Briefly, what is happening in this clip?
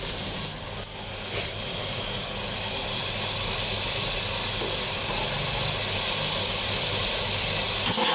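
Raw beef mince sizzling as it browns in oil in a metal pot, with a metal spoon stirring and scraping against the pot.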